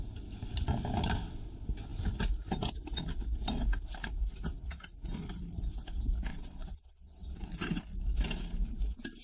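Stainless steel exhaust pipe sections clinking and tapping against each other and the steel bench top as they are handled and marked, a scatter of light irregular clicks.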